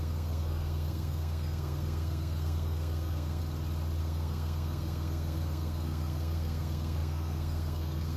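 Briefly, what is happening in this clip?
PJC-2 Harlow's engine and propeller running steadily at low taxi power, heard from inside the cockpit.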